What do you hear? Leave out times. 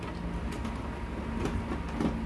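Plastic print drum unit of a Samsung colour laser printer being pushed and worked into its slot by hand. Faint scrapes and light knocks.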